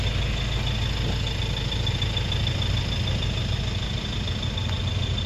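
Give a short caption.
Car engine idling steadily, a low even rumble, with a faint steady high whine above it.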